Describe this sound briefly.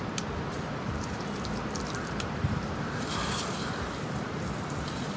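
Pressure washer running with a steady hum.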